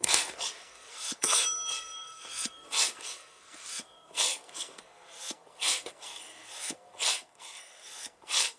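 Bellows foot pump being pressed to inflate an inflatable boat through a hose: repeated puffs of air, roughly one a second. A thin high tone rings for about three seconds starting one and a half seconds in.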